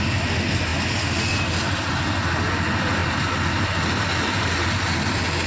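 A steady, unbroken machine roar with a constant low hum underneath, from fire-tender pumps running and feeding the hoses.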